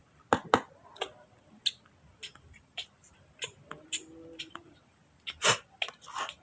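A newborn baby monkey being spoon-fed: irregular wet clicks and smacks of its mouth at the spoon, the loudest about five and a half seconds in.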